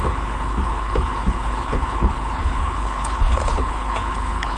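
Steady electrical hum and hiss of the recording setup, with a steady tone and a low rumble, and a few faint clicks scattered through.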